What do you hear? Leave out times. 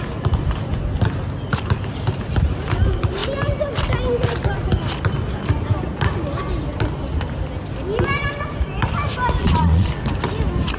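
A basketball bouncing on an outdoor court, giving irregular thuds, mixed with footsteps on the paved path. Faint voices can be heard in the background.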